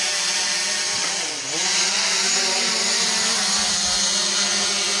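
DJI Mavic Pro quadcopter's propellers whining steadily as it comes down to land, the pitch dipping and recovering about one and a half seconds in.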